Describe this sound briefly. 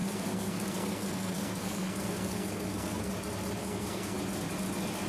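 A carbureted 434-cubic-inch small-block Chevrolet V8 with a hydraulic roller cam, running steadily at idle on an engine dyno.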